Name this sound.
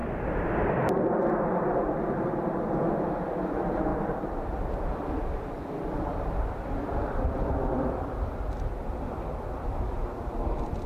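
jet aircraft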